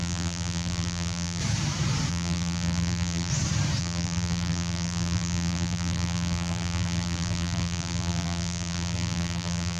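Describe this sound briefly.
Steady low rumble with an even hiss above it, unchanging throughout, with a few faint high ticks.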